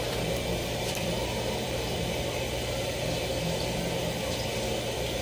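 Steady low hum of an aquarium air pump running a sponge filter, with one brief click just at the start.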